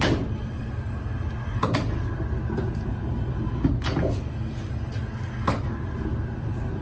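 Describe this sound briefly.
Roddie R8 hydraulic pipe bursting machine at work: a steady low hum from its hydraulic drive.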